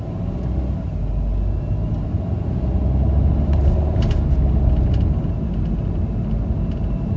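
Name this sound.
car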